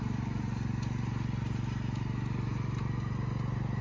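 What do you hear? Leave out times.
Small red riding lawn mower's engine running steadily as it mows through tall grass.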